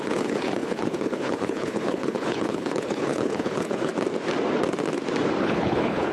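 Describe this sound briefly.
Aerial fireworks display going off without a break.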